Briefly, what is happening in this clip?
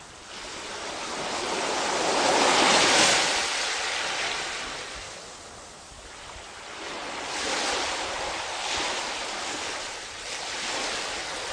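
Surf.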